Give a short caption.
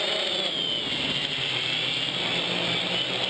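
FPV quadcopter's electric motors and propellers whining in flight, heard from a camera mounted on the copter. The pitch rises and falls continually as it is flown hard.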